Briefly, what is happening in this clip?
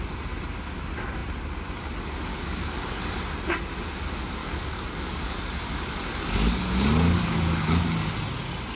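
Dump truck's diesel engine running steadily while its hydraulic hoist tips the bed and gravel slides off, with a broad hiss over a low rumble.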